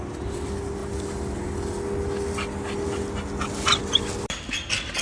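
A dog panting and giving short whimpers over a steady low hum; the hum stops about four seconds in.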